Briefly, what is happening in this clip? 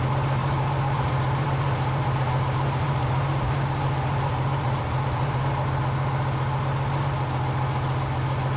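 Porsche 993 Carrera's air-cooled flat-six idling steadily through its exhaust, with no revs.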